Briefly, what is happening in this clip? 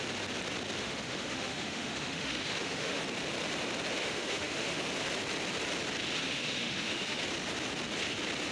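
Race car driving fast on a gravel road, picked up by a camera on its bonnet: a steady, loud rush of engine and tyres on gravel with no sudden knocks or changes.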